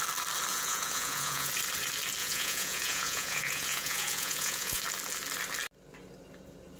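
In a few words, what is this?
frying oil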